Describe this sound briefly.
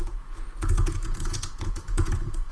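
Typing on a computer keyboard: an irregular run of quick keystrokes.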